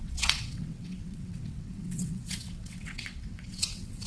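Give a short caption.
A thin plastic bag full of blue slime being squeezed, burst open and peeled off the slime: irregular sharp crackles and crinkles of the plastic film.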